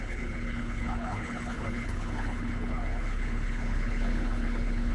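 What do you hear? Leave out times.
A double-decker bus passes close by in city street traffic.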